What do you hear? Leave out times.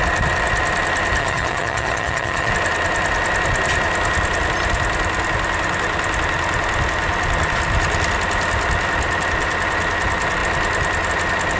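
Juki HZL-7800 computerized sewing machine running steadily at speed, its motor whining and the needle stitching rapidly. It is sewing an automatic one-step buttonhole, sized by the button held in the buttonhole foot.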